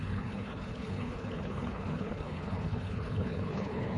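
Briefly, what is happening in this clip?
Three North American T-6 Texans' Pratt & Whitney R-1340 Wasp radial engines droning in a formation flypast.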